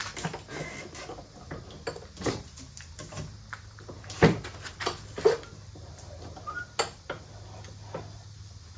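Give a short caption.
Small electric chainsaw with a freshly sharpened chain cutting through a walnut log.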